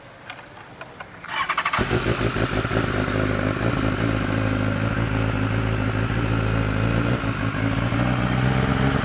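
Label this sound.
motorcycle engine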